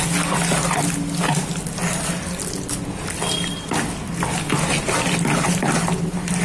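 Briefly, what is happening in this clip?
Steel spoon stirring a thick, wet mix of soaked poha, rice rava and curd in a plastic bowl: irregular scrapes and light knocks of the spoon against the bowl, with soft squelches of the mixture.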